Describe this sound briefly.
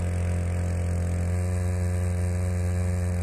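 Small 53cc, 2.5 hp two-stroke outboard motor on a kayak running steadily under throttle, driving the boat along: a loud, even engine drone.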